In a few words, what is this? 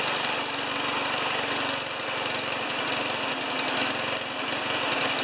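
lawn mower engine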